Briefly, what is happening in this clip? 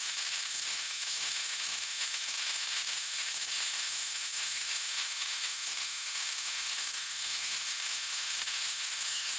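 Steady high-pitched hiss and dense crackle with faint thin whining tones and no low end: dockside sound from a 40x time-lapse, played back sped up.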